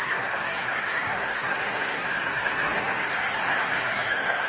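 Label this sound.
freight train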